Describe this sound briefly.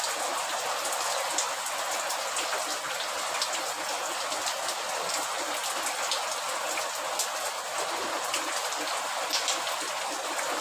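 Steady rain falling, an even hiss dotted with many sharp taps of drops striking a surface.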